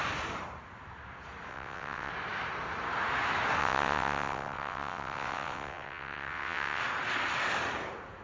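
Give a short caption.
Highway traffic passing beneath an overpass at speed.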